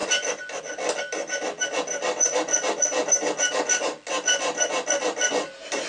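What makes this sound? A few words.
metal file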